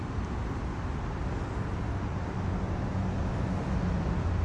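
Steady low rumble, with a faint hum that grows a little firmer after about three seconds.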